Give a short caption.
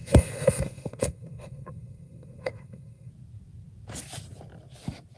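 Handling noise from a plastic DVD case being turned over in the hand: rustling.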